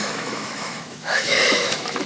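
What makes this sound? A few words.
paper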